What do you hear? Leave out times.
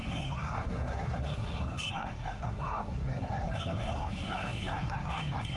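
Many motorcycle engines running together in a slow convoy, with a crowd of riders shouting over them.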